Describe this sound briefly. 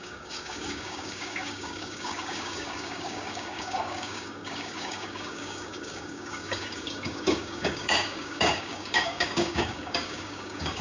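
Water running from a kitchen tap into a sink, with pots and utensils being washed.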